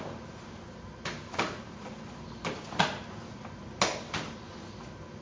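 Gloved punches slapped aside by open-hand parries: quick jab-cross pairs of sharp slaps, four pairs about a second and a half apart.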